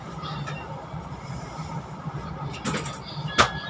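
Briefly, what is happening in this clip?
Railway station platform ambience: a steady low hum from the train standing at the platform, passengers walking past, and a few sharp knocks.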